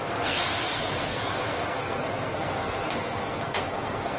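A short burst of hissing air starts about half a second in and fades away over a second, over steady machine-room noise. Near the end come two sharp clicks, the second louder.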